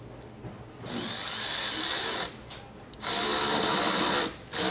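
Cordless electric ratchet whirring in two runs of about a second and a half each, then a brief final burst, tightening the screw of a hose clamp on the engine's air intake filter.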